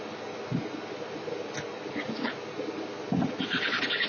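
A few faint knocks, then near the end a quick run of scraping strokes, about ten a second, lasting under a second, as a hand works the edge of a CNC-cut wooden clamp block.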